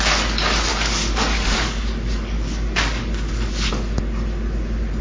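Clear plastic mailer bag crinkling and rustling in several short bursts as a jacket is pulled out of it.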